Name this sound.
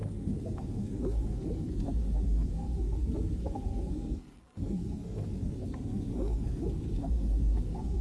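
water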